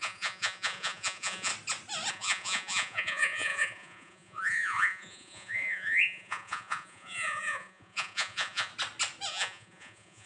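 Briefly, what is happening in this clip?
Male rose-ringed parakeet (Indian ringneck) calling.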